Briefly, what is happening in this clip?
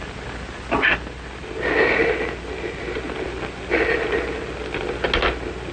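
A man in pain breathing hard.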